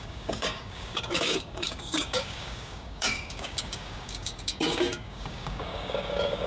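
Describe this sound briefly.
Stainless-steel camping cookware, a nested pot and kettle set, clinking and clanking as pieces are lifted apart and set down, a string of sharp metallic clinks and knocks.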